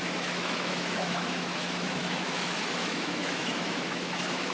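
Steady hiss of swimming-pool water and its surroundings, with a faint steady low hum underneath.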